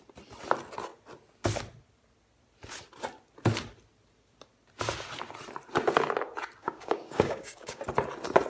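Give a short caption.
Paper and packaging being handled.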